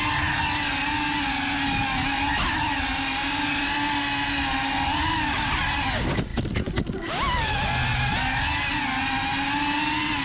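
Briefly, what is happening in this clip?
Small FPV quadcopter's motors and propellers whining, the pitch rising and falling with the throttle as it flies.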